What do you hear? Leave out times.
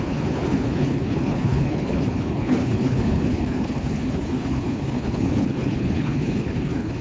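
Steady rumble of a train carriage's wheels on the rails, heard from inside the carriage as it runs through a tunnel.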